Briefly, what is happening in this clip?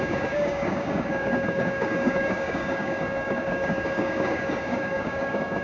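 Railway level-crossing alarm sounding one steady, unbroken tone, which the title calls alarm trouble: a faulty crossing alarm. Under it the coaches of a passing passenger train rattle over the rails.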